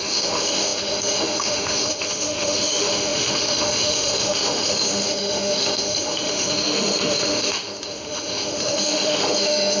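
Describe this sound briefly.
Mackerel fillets frying in oil in a nonstick pan, a steady sizzle, with a few sharp knife knocks on a plastic chopping board as ginger is sliced.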